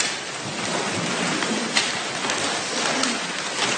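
A congregation stirring in the pews: a steady rustling hiss broken by a few sharp knocks and clicks.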